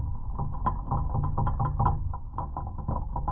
listening to flag pole through my geophone.
Utenos apskritis, Lietuva, 27 March